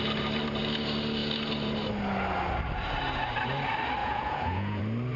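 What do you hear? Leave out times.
BMW E30 325's inline-six engine revving up and falling back again and again as the car is drifted.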